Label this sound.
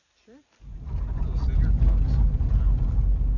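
rumble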